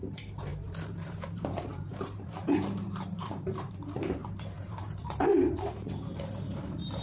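Raw green chillies being bitten and chewed, a run of short crisp crunches and mouth clicks. A short vocal sound from one of the eaters a little before the end is the loudest thing.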